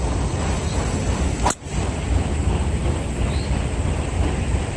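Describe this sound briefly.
Golf driver striking a ball off the tee.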